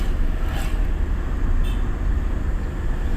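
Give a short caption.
Steady low rumble of a car's engine and road noise heard from inside the cabin while it is being driven, with a few faint clicks.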